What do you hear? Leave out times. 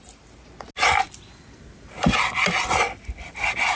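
Large kitchen knife cutting raw chicken breast into chunks on a wooden cutting board: irregular scraping strokes through the meat, with sharp taps as the blade meets the board.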